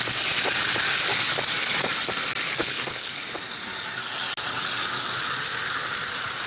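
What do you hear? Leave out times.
Vintage Märklin H0 model trains running on tinplate M-track: a steady rattling rumble of wheels and motors that swells louder as the trains pass close.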